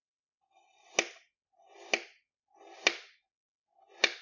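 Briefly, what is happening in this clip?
Kinetic sand being sliced with a thin blade.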